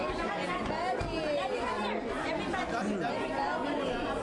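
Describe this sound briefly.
Many guests chatting at once, a steady hubbub of overlapping voices with no single speaker standing out.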